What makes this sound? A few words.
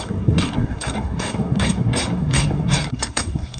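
ratchet wrench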